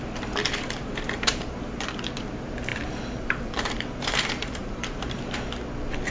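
Scattered light clicks and crackles as chopped red onion is spooned from a bowl and spread by hand over crisp tortilla chips on a pizza pan.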